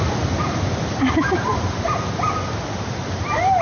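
Surf breaking and washing on a rocky shore, a steady rushing, with a few short high calls over it about a second in and again near the end.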